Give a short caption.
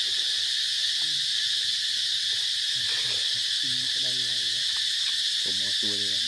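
A steady, high-pitched chorus of insects droning without a break.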